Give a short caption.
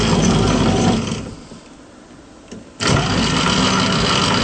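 Old lathe's gear-cutting setup cutting helical gear teeth, the carriage fed by its handwheel. There are two runs of steady machine noise with a scatter of high ticks.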